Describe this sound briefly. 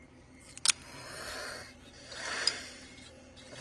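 Pokémon coins being set down on a wooden tabletop.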